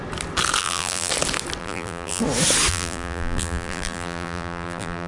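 Plastic food wrapper crinkling and rustling in a dense crackling burst, then a softer rustle about two seconds in.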